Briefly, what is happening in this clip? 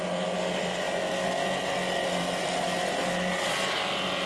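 1973 Evinrude 4 hp Yachtwin twin-cylinder two-stroke outboard running in a test barrel, its propeller churning the water. It runs steadily and grows gradually louder.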